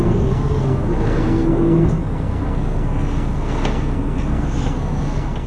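Fishing boat's engine running with a steady low rumble and wind noise on the microphone; a humming tone over it stops about two seconds in.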